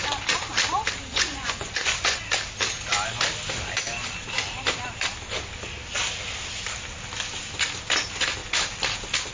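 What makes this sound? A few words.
tamping rod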